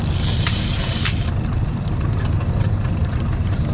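Steady low hum of a boat's outboard motor running. A brief hiss and a couple of sharp ticks come in the first second and a half.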